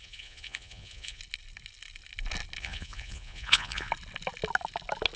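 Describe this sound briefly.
Water gurgling and bubbling in irregular surges, with low rumbles, and one sharp knock late on.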